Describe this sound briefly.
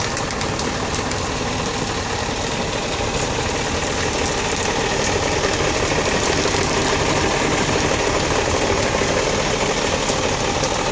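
Isuzu ELF truck's diesel engine idling steadily.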